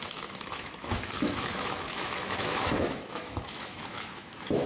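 Plastic packaging bag of a 3M respirator crinkling as it is handled and opened, with a few knocks and thumps against the desk, the sharpest near the end.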